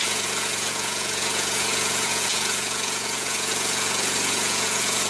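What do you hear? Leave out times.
Small air-cooled petrol engine of a walk-behind mini rice reaper running steadily.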